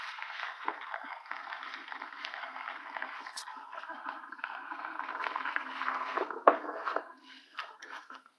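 Hexbug vibrating toy bug buzzing and rattling over a hardwood floor, with one sharp knock about six and a half seconds in. The rattle dies away to scattered ticks about a second before the end.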